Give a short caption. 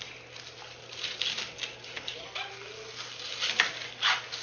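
Kitchen prep with a knife on a cutting board and vegetables going into a roasting dish: irregular knocks and clicks.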